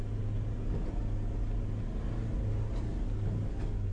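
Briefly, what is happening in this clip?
Land Rover Defender 90's engine running under load as the four-wheel drive climbs a steep dirt track, its note rising and falling now and then with the throttle, heard from inside the cabin.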